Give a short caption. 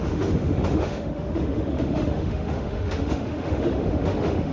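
SE9 passenger train running.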